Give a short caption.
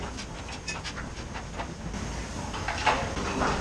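Irregular scrapes and rustles of hay being pushed along the concrete feed alley with a fork, mixed with knocks and clanks from cows at the metal feeding barrier.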